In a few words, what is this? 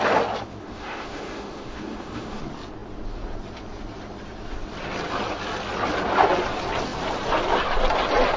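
water spray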